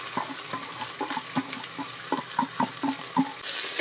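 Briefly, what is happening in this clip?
Sliced onions sizzling and crackling as they drop into hot mustard oil in an aluminium pressure cooker, a steady hiss dotted with many small pops.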